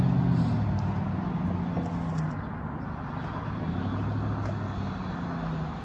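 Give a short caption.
Road vehicle engines and traffic passing over the crossing.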